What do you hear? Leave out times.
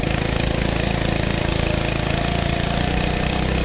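The 79cc four-stroke engine of a Phatmoto Rover motorized bicycle, its governor removed, running steadily under load while being ridden.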